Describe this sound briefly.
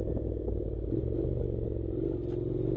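Honda NC700's parallel-twin engine running under load on a rough dirt track, its note rising and falling with the throttle.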